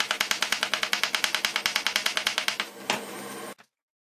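Kitchen knife slicing a cucumber thinly on a wooden cutting board: rapid, even chopping strokes, about eight a second, ending with one last knock about three seconds in. The sound cuts off suddenly near the end.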